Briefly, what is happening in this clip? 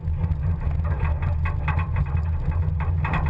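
Pinzgauer off-road vehicle driving along a woodland track: a steady low engine drone with frequent knocks and rattles over the bumps.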